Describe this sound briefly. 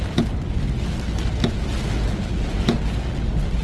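Heavy rain on a car driving through a storm: a steady hiss of rain over a deep road rumble.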